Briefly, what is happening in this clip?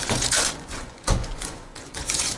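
Trading-card pack wrappers being torn open and crinkled by hand, in irregular bursts of crackling with a few short pauses.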